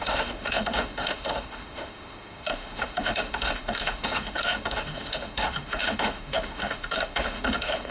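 A metal spoon ticking and clinking irregularly against the side of a clear plastic cup while stirring, with a brief lull about one to two seconds in. It is stirring hot water until the crystal-growing powder (monoammonium phosphate) has dissolved into a saturated solution.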